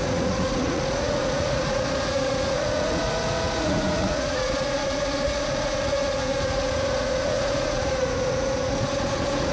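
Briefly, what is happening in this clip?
Motors and propellers of an MXP230 FPV quadcopter, heard from its onboard camera: a steady whine whose pitch rises and falls gently with the throttle.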